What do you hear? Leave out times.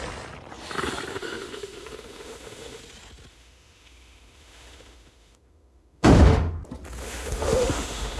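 Film soundtrack creature effects of a xenomorph: hissing swells.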